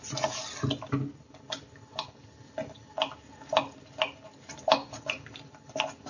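Thick fig and semolina halwa bubbling in the pan as it is stirred, with irregular wet pops about twice a second as large bubbles burst. This is the sign that the halwa is cooked and ready.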